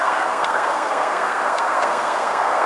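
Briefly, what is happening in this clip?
A freight train's covered wagons rolling along the track at a distance: a steady, even rumble of wheels on rail. A few faint high ticks sound over it.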